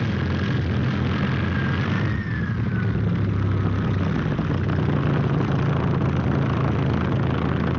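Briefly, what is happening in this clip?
Propeller engines of a Messerschmitt Bf 110 running as the aircraft taxis past, a loud, continuous drone.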